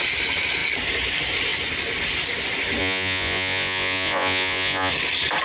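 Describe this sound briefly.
Goat tripe (boti) in masala frying in a kadai. A loud sizzle starts at once and slowly dies down over the half-minute. Sharp clicks of a spoon against the pan come now and then.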